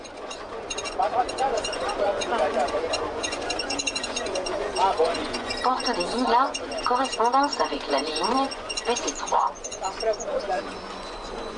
RobotAtWork Porte des Lilas RadioFreeRobots